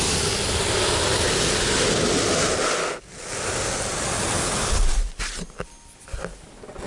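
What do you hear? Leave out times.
Sand being cut.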